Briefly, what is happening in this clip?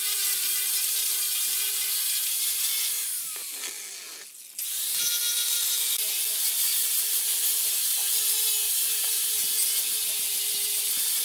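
Angle grinder fitted with a sanding disc, running steadily as it sands rough wooden boards, its motor whine over the hiss of the disc on the wood.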